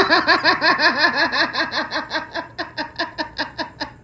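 A long burst of high-pitched laughter: rapid, evenly repeated ha-ha pulses, about five or six a second, growing weaker and dying away about four seconds in.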